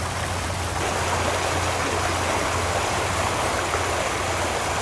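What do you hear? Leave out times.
Shallow stream of groundwater running out over beach shingle and pebbles at low tide.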